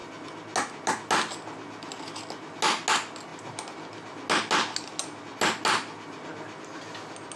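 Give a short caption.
Hammer striking a steel punch to drive the 6805 cartridge bearing out of a Shimano BB-52 Hollowtech II bottom bracket cup: about nine sharp metal-on-metal taps, coming in twos and threes. The bearing has broken apart and part of it is stuck in the cup.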